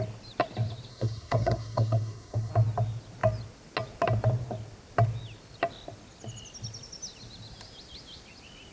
Utena, Lithuania, plastic bottle in wind
plastic bottle hooked on a stick to scare off wild hogs
21 June 2012, 16:40